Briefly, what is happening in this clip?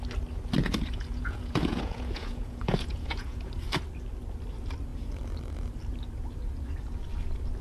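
Water sloshing and splashing over a steady low rumble.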